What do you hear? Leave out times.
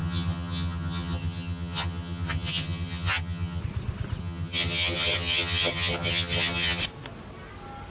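A small engine running with a fast, even pulse, under a few sharp clicks of a knife cutting into watermelon rind.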